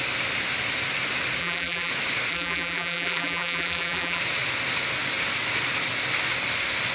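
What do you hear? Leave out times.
Mountain waterfall, partly frozen over, pouring into a rocky plunge pool: a steady, hissing rush of falling water that never changes.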